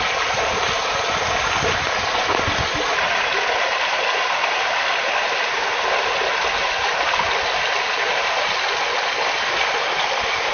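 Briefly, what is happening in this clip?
Steady hiss of water trickling and dripping from a mossy rock overhang into a spring-fed pool.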